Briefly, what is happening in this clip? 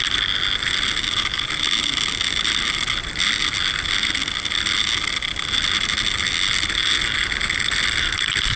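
Water rushing past an underwater camera towed on a fishing line.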